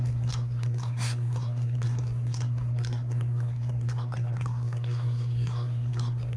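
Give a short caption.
A small dog licking and grooming another dog's head and ear: a steady run of short wet clicks and smacks from its tongue and mouth. A steady low hum runs underneath throughout.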